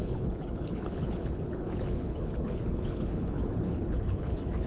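Steady wash of seawater lapping against rocks, with a low rumble of wind on the microphone.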